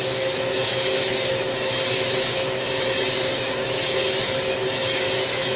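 Small drum coffee roaster running steadily during a roast: an even machine hum with two held tones over a constant hiss.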